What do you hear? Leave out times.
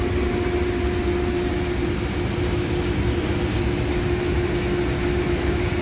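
Farm harvest machinery running steadily: a low engine drone.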